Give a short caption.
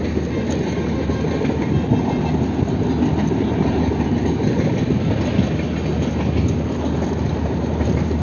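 Steady rumbling noise throughout.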